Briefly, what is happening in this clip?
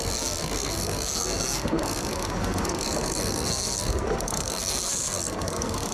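Steady outdoor wind and water noise, with a few small clicks and rustles from handling fishing tackle.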